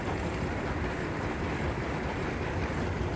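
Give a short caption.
Heavy farm engines running steadily at close range: a Keck-Gonnerman steam traction engine alongside and an old tractor's engine, with no letup.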